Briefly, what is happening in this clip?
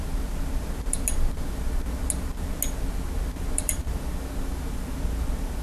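Computer mouse button clicking: a scattering of short, sharp clicks, several in quick pairs, over a faint low hum.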